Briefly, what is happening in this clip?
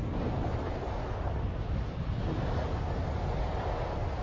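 Wind buffeting the camera microphone of a skier running down a groomed slope.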